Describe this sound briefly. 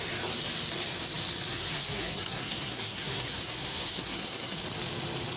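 Onions, ginger and chili flakes sizzling steadily in hot oil in a nonstick wok, stirred with a nylon slotted spatula.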